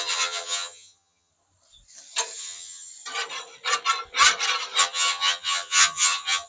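Marinated chicken breasts sizzling and scraping on hot grill grates as they are lifted and turned. The rough, crackly sound comes in bursts, with a short quiet gap about one and a half seconds in, and the longest burst comes in the second half.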